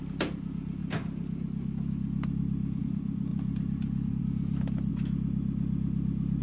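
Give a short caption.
Toyota Camry All-Trac's four-cylinder engine idling steadily through its newly replaced exhaust, heard from beneath the car.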